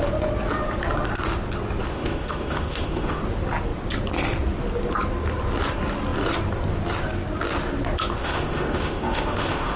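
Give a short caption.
A person chewing and crunching food close to the microphone, with many irregular wet clicks and mouth sounds, and fingers picking through a plate of salad.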